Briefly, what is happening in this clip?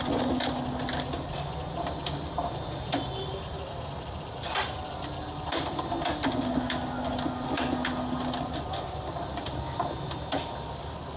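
HP LaserJet CP1025 colour laser printer's mechanism working in fits.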